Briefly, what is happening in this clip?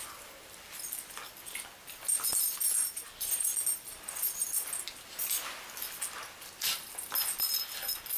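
Two dogs, one a border collie, play-fighting.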